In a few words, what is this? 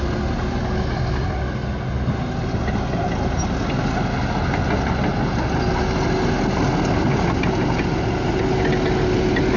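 bulldozer engine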